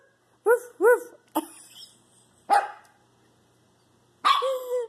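A small chihuahua-type puppy barking in high, short yips: three quick barks in the first second or so, then two sharper single barks, and a longer drawn-out call near the end.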